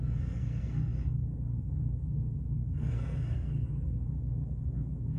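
A woman breathing audibly through a slow paradoxical, chest-lifting breathing pattern: three breaths, each about a second of rushing air, roughly every two and a half seconds, over a steady low hum.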